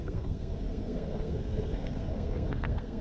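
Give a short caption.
Wind buffeting the microphone of a camera on a moving road bicycle: a loud, steady low rumble.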